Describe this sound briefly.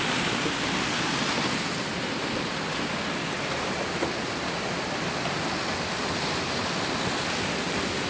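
Claas combine harvester running through standing corn, heard close up: a loud, steady rushing noise of machine and crop with no distinct engine note.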